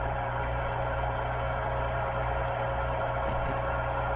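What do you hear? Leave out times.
Metal lathe running steadily while turning an aluminum part, with the chuck spinning and the tool at the work.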